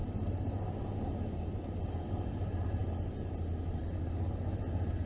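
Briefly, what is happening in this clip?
Steady low rumble with a faint hiss over it: open-air harbor ambience at the waterfront.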